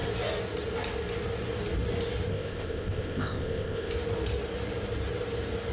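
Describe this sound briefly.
Jjajangmyeon noodles being slurped and chopsticks clicking against a ceramic bowl, in a few short sudden noises, over a steady low mechanical hum with one constant tone.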